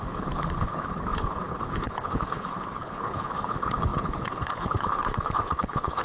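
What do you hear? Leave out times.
Hardtail mountain bike riding fast down a dirt forest track: tyres rumbling over the ground and wind buffeting the microphone, rising and falling in gusts, with rattling clicks from the bike over bumps. A steady high-pitched whine runs underneath.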